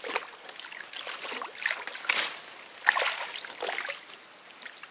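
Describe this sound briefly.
Shallow canal water sloshing, splashing and trickling in irregular bursts as someone wades and works a fish trap into place.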